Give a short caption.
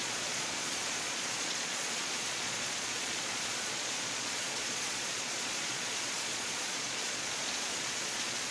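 Steady rain falling on banana leaves and dense foliage and onto a waterlogged yard.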